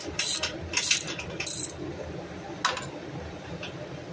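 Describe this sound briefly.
Socket ratchet with a 19 mm socket clicking as it backs off the nut on a boat trailer's bow roller bolt.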